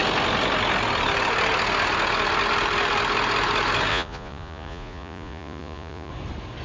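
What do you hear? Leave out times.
Tow truck running steadily at close range.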